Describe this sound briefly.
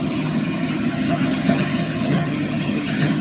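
Eizan Electric Railway 700-series single-car electric train pulling away.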